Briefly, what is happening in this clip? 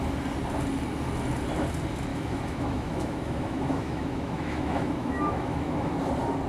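Running noise inside a moving business-class passenger train coach.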